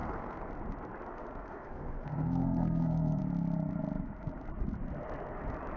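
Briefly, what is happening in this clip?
Wind buffeting an action camera's microphone: a loud, muffled low rumble with no break.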